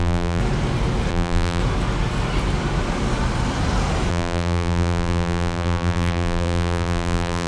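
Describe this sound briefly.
Steady city street ambience: a constant low rumble under an even hiss, like distant traffic, with no distinct events.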